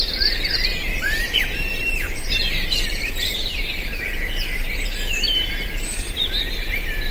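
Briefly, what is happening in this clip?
Dawn chorus of garden songbirds: many birds singing at once, with overlapping chirps, trills and short whistled slides going on continuously.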